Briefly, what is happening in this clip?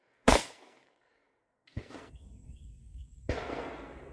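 Pistol gunfire.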